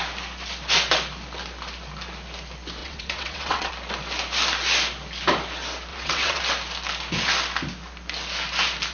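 Wrapping paper and tissue paper rustling and crumpling in irregular bursts, over a steady low hum.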